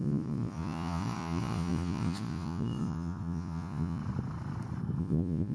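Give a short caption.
Light propeller-driven motor glider running on a grass airstrip, its motor and propeller audible under heavy wind buffeting on the microphone.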